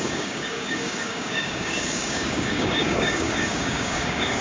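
GBRf Class 66 diesel-electric locomotive with its two-stroke V12 diesel running as it hauls coaches slowly by, with a steady rumble of engine and wheels on the rails getting slightly louder. A faint high squeal from the wheels joins about one and a half seconds in.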